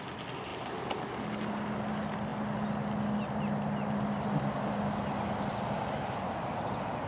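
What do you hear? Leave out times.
Electric ducted fan of a Freewing F-5 model jet running as it taxis.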